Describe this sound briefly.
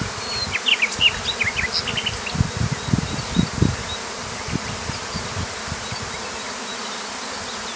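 A swarm of honeybees flying and buzzing in the open air just after leaving the hive.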